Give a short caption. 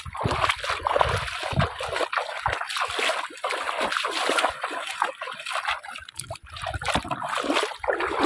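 Bare feet splashing and sloshing through shallow water, one wading step after another.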